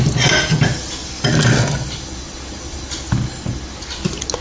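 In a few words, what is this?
cooking pot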